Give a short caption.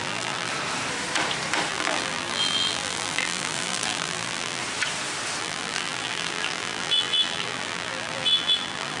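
Steady street traffic noise from passing motorbikes and cars, with a few short high-pitched beeps.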